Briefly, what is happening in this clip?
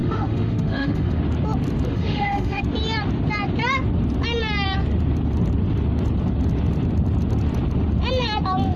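Steady low road and engine rumble heard inside a moving car's cabin.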